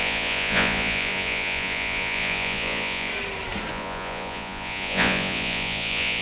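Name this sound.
power tool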